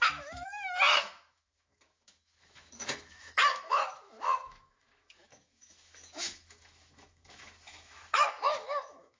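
Pekingese crying at being left behind: a high, sliding whine, then short yelping cries in two clusters, about three and a half seconds in and near the end, typical of a dog's separation distress as its owner leaves.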